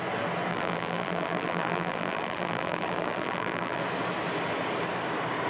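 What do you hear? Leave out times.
Jet airliner engines running with a loud, steady, unchanging noise.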